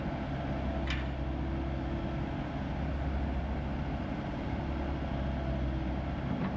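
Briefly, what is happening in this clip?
Volvo ECR88D compact excavator's Volvo D2.6H diesel engine running steadily while the boom and arm move under hydraulic power.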